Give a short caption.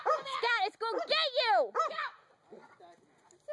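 Dogs barking at a cornered skunk in repeated short, high-pitched barks, mixed with excited human shouting.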